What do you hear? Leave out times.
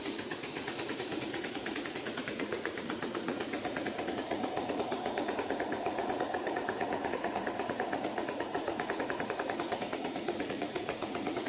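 Tube mill forming and seam-welding DN300 thin-wall pipe.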